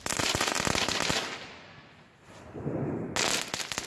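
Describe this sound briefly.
Small consumer (F1) ground fireworks.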